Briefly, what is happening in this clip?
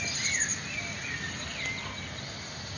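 Outdoor ambience of many small birds chirping and calling in short, quick notes throughout, over a steady low rumble.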